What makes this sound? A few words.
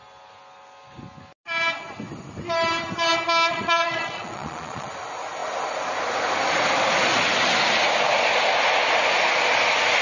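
passing train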